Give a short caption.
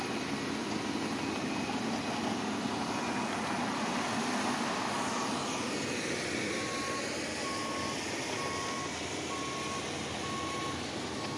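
Heavy road-work machinery running steadily, a loud diesel din.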